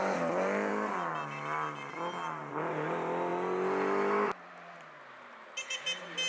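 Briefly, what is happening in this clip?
Rally car engines revving hard, the pitch repeatedly rising and dropping through gear changes.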